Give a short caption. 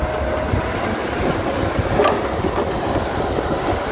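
Cat 312B hydraulic excavator's diesel engine running steadily under load as it digs soil and loads a dump truck, with about half a dozen sharp clanks from the bucket and boom.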